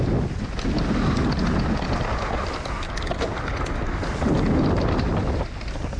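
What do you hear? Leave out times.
Wind buffeting the microphone over the rumble of a Propain Ekano 165 mountain bike's tyres on a fast dirt-trail descent. Frequent sharp knocks and rattles sound as the bike hits bumps and roots.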